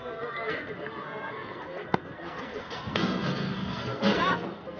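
Players and onlookers calling out during a kabaddi raid, with louder shouts about three to four seconds in and a single sharp knock near the middle.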